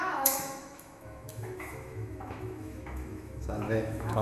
foodgallery-convivio 2
opening a wine bottle
#foodgallery
MAR, Italia